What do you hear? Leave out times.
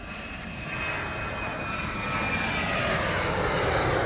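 Airliner's jet engines passing close by.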